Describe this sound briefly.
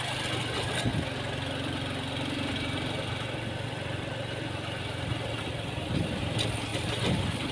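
Engine hum and road noise of a moving vehicle, heard from on board: a steady low drone under a rushing noise, with a few short knocks and rattles from bumps in the road.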